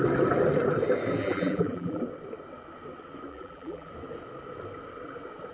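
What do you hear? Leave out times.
Scuba diver breathing through a regulator underwater.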